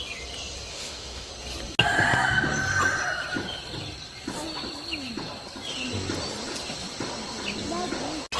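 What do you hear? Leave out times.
Farmyard chickens.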